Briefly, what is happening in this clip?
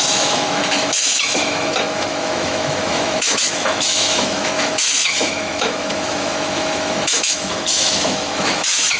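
Flat-plate blister packing machine running through its cycle.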